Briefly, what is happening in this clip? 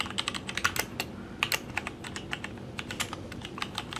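Typing on a computer keyboard: an irregular run of light key clicks, some in quick flurries.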